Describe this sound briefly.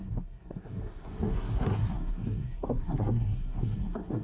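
Stand-up paddle strokes dipping into and pulling through the water, with irregular splashes and water lapping against the paddleboard.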